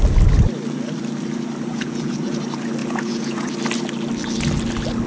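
Wind buffeting a head-mounted GoPro's microphone, cutting off abruptly under half a second in. After that, light wavelets lapping at the rocky shore come through as faint small splashes over a low steady hum.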